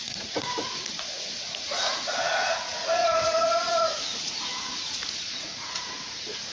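A rooster crowing once, faintly: a long pitched call that starts about two seconds in and holds steady for about two seconds before dropping away. A few light clicks come before it.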